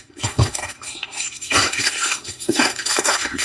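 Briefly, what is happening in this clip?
Cellophane shrink-wrap being torn and peeled off a boxed card deck.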